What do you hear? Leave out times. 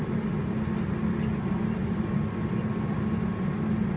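Steady low hum of a Saab 340B+ turboprop cabin on the ground.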